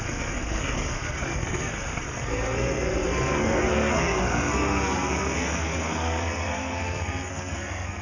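Several vintage 10–20 hp snowmobile two-stroke engines at a race start: running at the line, then revving hard about two and a half seconds in as the sleds launch. Their engine notes rise together, loudest about four seconds in, then fade as the sleds pull away.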